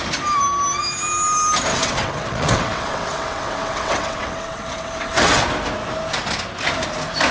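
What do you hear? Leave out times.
Automated side-loader garbage truck working its lift arm on a row of recycling carts: a steady hydraulic whine over the running diesel engine, with repeated clanks and bangs as carts are gripped, tipped over the hopper and set back down.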